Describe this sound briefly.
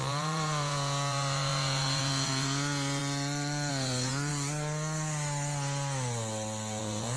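Two-stroke chainsaw running at high revs while cutting wood, its pitch wavering up and down as it works in the cut.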